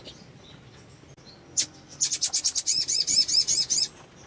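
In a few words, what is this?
sunbird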